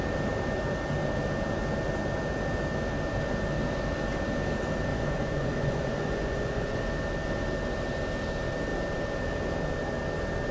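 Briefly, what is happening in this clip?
Cabin noise inside an HTM GTL8 articulated tram: a steady hum and whir of its running equipment with a constant high whine.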